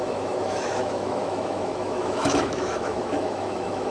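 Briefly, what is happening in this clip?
Steady mechanical hum of a UV flatbed printer.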